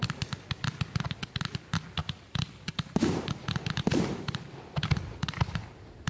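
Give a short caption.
Fireworks display firing in rapid volleys: a dense run of bangs, cracks and pops.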